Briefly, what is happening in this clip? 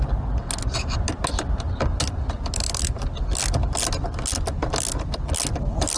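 Screwdriver and self-tapping screw clicking and scraping on a car's metal steering-wheel frame as the freshly tapped screw is worked.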